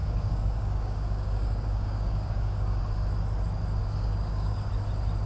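Insects trilling steadily in high thin tones, with a few faint pulsed chirps past the middle, over a constant low rumble.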